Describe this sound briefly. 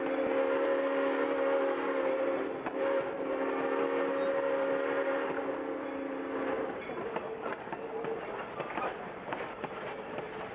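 Chime whistle of steam locomotive No. 97, a 2-8-0 Consolidation, sounding several tones at once: a short blast.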